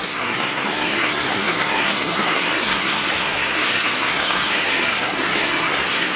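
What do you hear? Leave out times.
Ford 7710's turbocharged four-cylinder diesel engine running steadily under ploughing load: a constant drone with a strong, even hiss over it.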